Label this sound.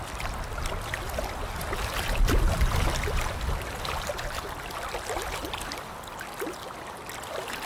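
water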